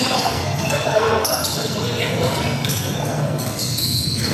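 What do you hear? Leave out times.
Basketball game in a large, echoing gym: a ball bouncing on a wooden court as it is dribbled, with players' shoes on the floor and voices calling out throughout.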